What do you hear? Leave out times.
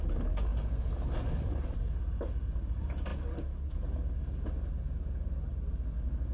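Jeep Grand Cherokee engine running low and steady as the SUV crawls up a steep rock ledge.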